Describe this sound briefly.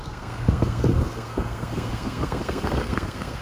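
Car driving on a wet road, heard from inside: a steady engine hum and tyre noise on the wet asphalt.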